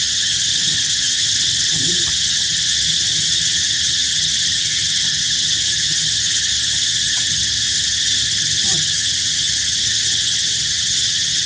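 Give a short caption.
Loud, steady chorus of insects: a high, unbroken buzz that holds the same level throughout.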